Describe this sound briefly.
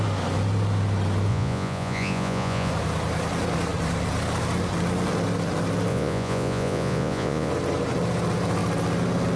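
Off-road race trucks' engines revving hard under load, the pitch rising and falling as they work up a steep gully.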